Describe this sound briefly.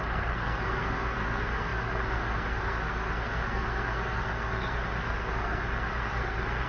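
Heavy equipment's diesel engine idling steadily, a constant low hum with no change in speed.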